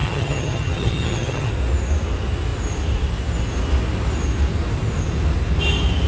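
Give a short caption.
Steady low rumble of passing vehicles.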